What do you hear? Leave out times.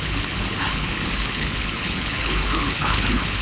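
Heavy rain falling steadily, a continuous hiss of rain on roofs and pavement, with a steady low rumble underneath.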